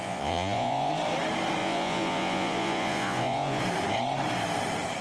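Lifted Dodge pickup mud truck's engine revving hard again and again, the pitch climbing on each rev, over the steady churn and spray of its big tractor-tread tires throwing mud and water.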